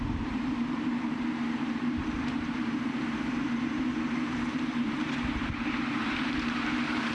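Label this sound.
miniature locomotive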